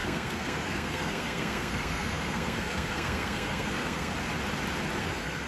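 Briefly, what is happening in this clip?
Steady rain falling on wet pavement and puddles.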